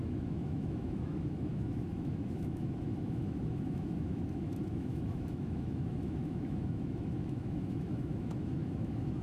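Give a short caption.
Steady in-flight cabin noise of a Boeing 777-300ER: the deep drone of its GE90 engines and the airflow over the fuselage, heard from a window seat over the wing.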